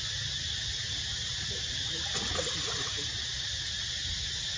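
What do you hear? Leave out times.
Steady high-pitched insect chorus over a low rumble.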